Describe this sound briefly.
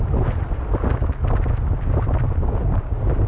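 Heavy, steady wind buffeting on the microphone of a camera carried at racing speed in a road-bike criterium, with scattered faint clicks.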